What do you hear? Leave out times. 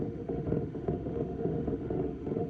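Steady mechanical running noise with a fast, even flutter: the machinery driving the water current through a lure test tank.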